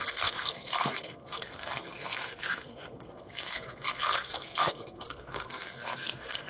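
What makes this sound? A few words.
foil wrapper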